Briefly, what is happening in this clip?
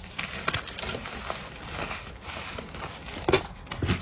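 Slices of gym chalk squeezed and broken apart by hand: continuous soft, powdery crunching and crumbling.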